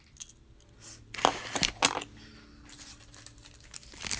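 Cardboard box and packaging rustling and crinkling as hands rummage inside it. There are two louder bursts, one about a second in and one near the end, with a few small clicks.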